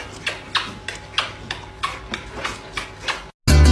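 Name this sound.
clicks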